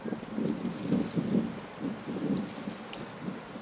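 Wind buffeting an outdoor microphone: an uneven low rush that rises and falls in gusts.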